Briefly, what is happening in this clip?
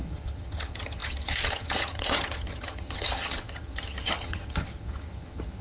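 Foil trading-card pack wrappers crinkling and being torn open by hand, in a run of short crackles.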